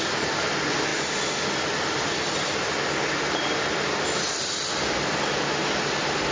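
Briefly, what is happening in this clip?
Steady machine noise of a running motor: a constant low hum under an even hiss, holding the same level throughout.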